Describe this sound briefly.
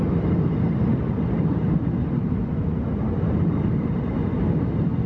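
Container wagons and a towed, unpowered Class 802 multiple unit rolling past at close range. Their wheels on the rails make a loud, steady rumble.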